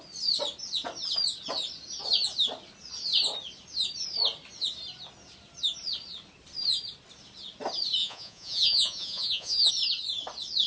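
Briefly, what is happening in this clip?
Chickens.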